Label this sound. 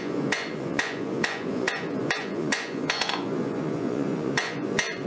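hammer on anvil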